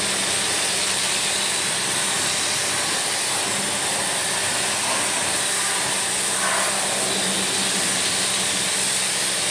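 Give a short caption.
Pressure washer jet spraying water onto a car wheel and tyre.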